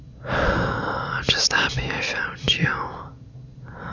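A man whispering close to the microphone, the words too breathy to make out, with a few sharp mouth clicks in the middle.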